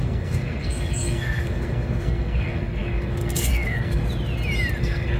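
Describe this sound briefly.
Small songbirds chirping and calling, with many quick descending chirps and a few rapid trills, over a steady low hum and background rumble.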